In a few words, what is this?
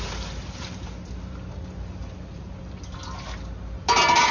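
pouring water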